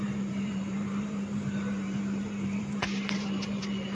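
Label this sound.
hum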